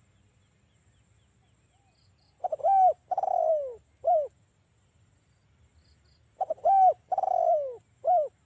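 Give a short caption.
Spotted dove cooing.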